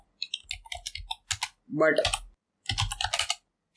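Typing on a computer keyboard: a run of quick key clicks lasting about a second and a half, then a few more keystrokes after a short pause.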